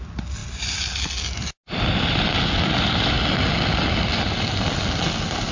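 Sausages sizzling over hot charcoal on a stainless steel grill: a steady hiss with small crackles and spits over a low rumble, starting abruptly about two seconds in.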